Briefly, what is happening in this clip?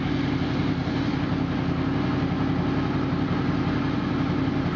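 Honda VFR800 Interceptor's V4 engine idling steadily, with no revving.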